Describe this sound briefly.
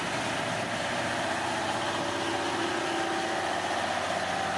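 KiHa 183 diesel railcar set rolling slowly past at close range as it pulls into the platform: a steady rumble of its diesel engines and wheels.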